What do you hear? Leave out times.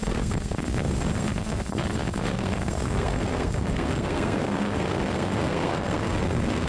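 DJI F450 quadcopter's electric motors and propellers running with a steady hum, heard from on board, with heavy wind buffeting the microphone in strong wind.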